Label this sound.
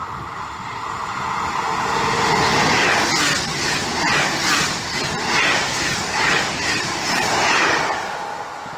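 train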